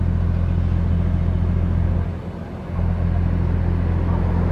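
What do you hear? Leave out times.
Beiben 8x8 crane truck's diesel engine running steadily, driving the hydraulics of its truck-mounted crane.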